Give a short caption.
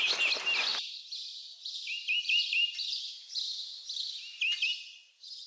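Footsteps crunching through dry fallen leaves on a forest path, with small songbirds chirping.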